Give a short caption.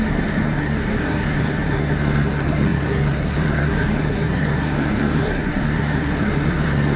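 Off-road vehicle's engine running steadily while it drives along a rough trail.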